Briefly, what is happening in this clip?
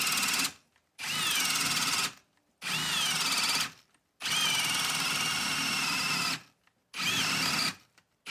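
Ryobi P251 brushless hammer drill boring a spade bit into a wooden post in drill mode, speed 2. The drill runs in about eight loud bursts with short dead stops between them.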